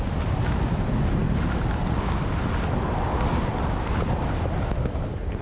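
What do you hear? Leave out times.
Heavy wind rumble on the microphone of a skier going fast downhill, over a steady hiss of skis scraping through chopped, tracked snow.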